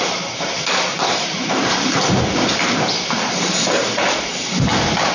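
Two karateka performing a kama kata: thumps of their footwork on the floor and sharp swishes and snaps of their movements, irregular, with the heaviest thump about four and a half seconds in.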